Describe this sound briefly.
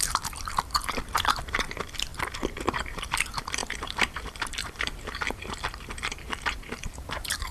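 Close-miked chewing of king crab meat coated in Alfredo sauce: wet mouth clicks and smacks with a soft crunch.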